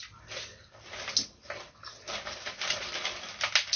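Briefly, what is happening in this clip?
A person chewing crunchy food.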